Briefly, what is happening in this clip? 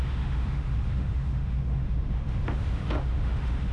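Wind buffeting the microphone over a boat's steady low rumble and the wash of water.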